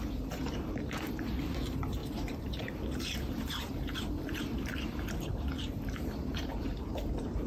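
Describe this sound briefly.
A dog chewing and biting into watermelon chunks, with irregular crunches and clicks throughout.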